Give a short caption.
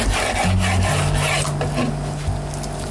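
Raw chicken thigh being rubbed, spread and slid by hand across a wooden cutting board.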